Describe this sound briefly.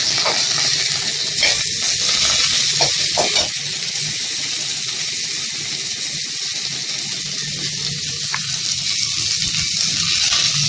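Pointed gourd (potol) pieces hitting hot oil in a metal wok.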